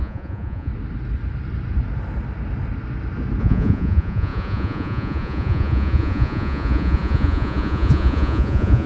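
John Deere 7R 310 tractor's diesel engine running as it drives across the field toward the listener, pulling a fertilizer spreader, getting louder about three and a half seconds in as it nears. Near the end a falling whine as the tractor slows to a stop.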